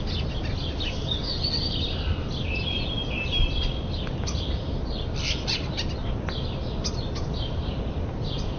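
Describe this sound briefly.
Songbirds singing, with short chirping and trilling phrases repeated throughout over a steady low outdoor background.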